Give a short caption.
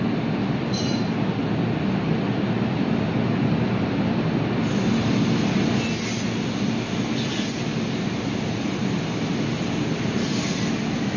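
Air-cooled chiller running and cooling down toward its set point: a loud, steady mechanical hum from the compressor and condenser fans.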